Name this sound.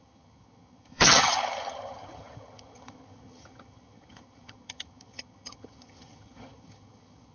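shotgun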